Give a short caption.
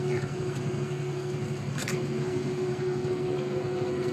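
Steady engine and road drone inside a moving coach.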